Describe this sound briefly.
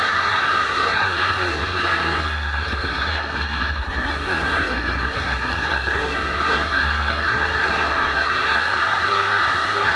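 Street stock race car's engine running hard at racing speed on a dirt oval, heard from inside the cockpit as a loud, steady drone with road and wind noise, its pitch shifting only slightly through the corners.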